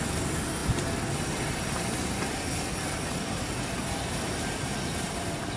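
Steady low rumbling background noise at an even level, with one sharp click about half a second in.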